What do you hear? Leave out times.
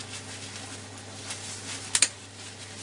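Handling noise of an umbrella and its wooden handle being fitted and turned over on a wooden desk.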